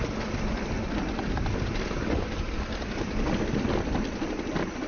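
Mountain bike riding fast down a dirt forest singletrack: steady rolling tyre noise over leaf litter and roots with a low rumble and the bike rattling, broken by a few sharp knocks from bumps.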